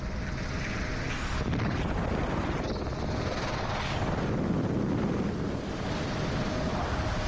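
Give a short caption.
Helicopter in flight heard from inside the cabin: a steady engine and rotor drone with several high, steady whining tones.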